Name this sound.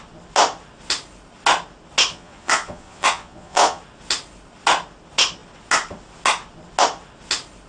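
clapping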